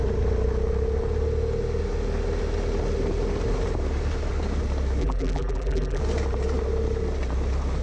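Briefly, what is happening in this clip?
Off-road motorcycle engine running at steady low revs while riding down a loose gravel track, a wavering engine tone that drops out and returns, over a constant low rumble of wind buffeting the helmet camera.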